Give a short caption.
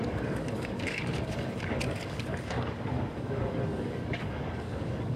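Low background chatter of people standing around in a large indoor hall, no words clear.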